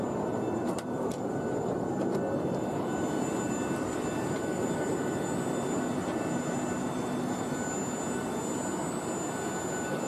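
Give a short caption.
Steady rush and whine of a jet aircraft's turbine close by, several thin high tones held over a broad rush.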